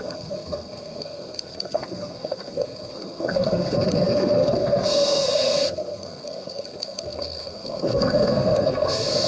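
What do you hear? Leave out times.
Scuba diver breathing through a regulator underwater.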